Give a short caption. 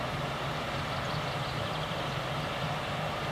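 ChME3 shunting diesel locomotive moving slowly, its six-cylinder diesel engine running with a steady low drone that grows gradually louder as it approaches.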